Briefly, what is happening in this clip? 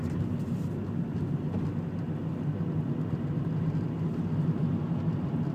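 Steady road noise of a moving car heard from inside its cabin.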